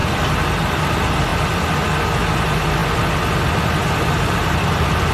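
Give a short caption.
Mitsubishi Fuso Aero King double-decker bus under way, heard from the upper-deck seats: a steady low engine drone with road and cabin noise.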